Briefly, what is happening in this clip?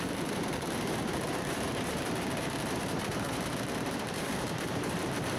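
Mascoli, small iron mortars charged with black powder, firing in a rapid chain of loud bangs so close together that they run into one continuous crackling din.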